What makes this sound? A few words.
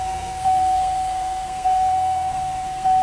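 truck engine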